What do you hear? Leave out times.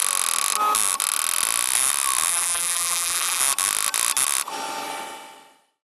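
A CNC engraving tool cutting a dotted star pattern into aluminium bar.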